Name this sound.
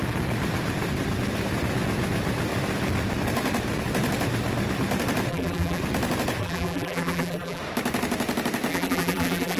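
machine gun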